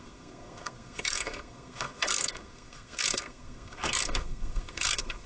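Hand ratchet wrench clicking in short bursts, about one swing a second, as the bolts of a Mustang's rear subframe bracket are worked loose.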